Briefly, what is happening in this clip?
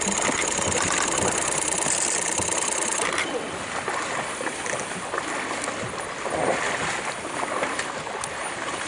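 High, finely pulsing insect buzz.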